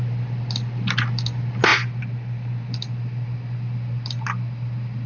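Computer mouse clicking: scattered single sharp clicks, a few in quick pairs, with one louder click about one and a half seconds in, over a low steady hum.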